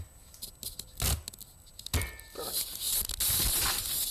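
Rustling and scraping handling noise with several sudden knocks and a rattle, as the recording phone is moved and rubbed.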